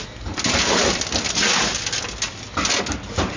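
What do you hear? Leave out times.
Hands sifting and scrunching through loose compost in a plastic wheelbarrow, a run of irregular crunchy rustles while searching for the last potatoes.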